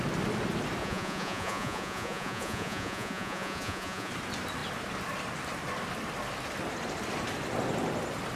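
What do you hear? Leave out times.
Heavy rain falling steadily, with a low rumbling underneath that swells now and then.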